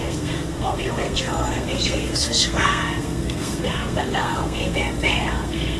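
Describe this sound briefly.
Whispered speech: women whispering toward the microphone, over a steady low hum.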